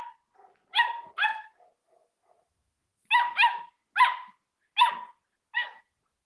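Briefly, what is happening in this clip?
Samoyed puppy barking repeatedly in short, high-pitched yaps, singly or in quick runs of two or three, with brief pauses between.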